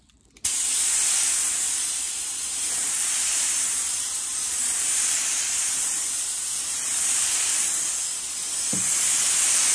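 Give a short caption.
Gravity-feed compressed-air paint spray gun hissing as it sprays grey paint onto rows of hanging homemade pirks.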